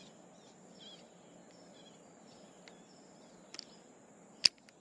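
Birds chirping faintly over quiet outdoor ambience, with a few small clicks and then one sharp click about four and a half seconds in.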